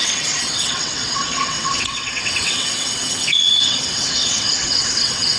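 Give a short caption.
Insects chirring steadily in a high, pulsing band.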